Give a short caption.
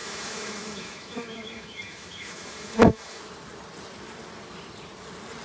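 A cluster of dwarf honeybees over their comb, buzzing steadily with a low hum.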